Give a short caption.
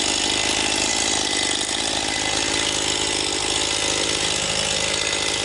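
Chainsaw cutting into a dead standing tree.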